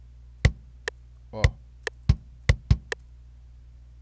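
Kick drum sample from FL Studio's FPC rock kit (the bassier 'Kick 2') sounding as single short hits, about five in all, each triggered as a note is clicked into the piano roll. A few lighter clicks fall between the hits, over a steady low hum.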